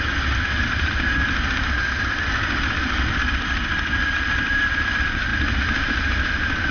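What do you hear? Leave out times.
Wind rushing over a helmet camera's microphone during a descent under an open parachute.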